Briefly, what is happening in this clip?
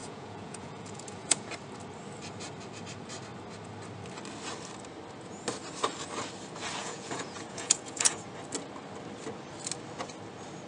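Scattered sharp clicks and crackles of a thin plastic RC truck body being handled while masking tape is laid and pressed onto it, over a steady hiss.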